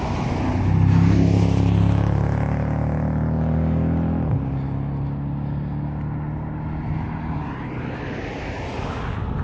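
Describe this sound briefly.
A vehicle rolling slowly along a gravel road shoulder, its engine and tyres making a continuous low rumble.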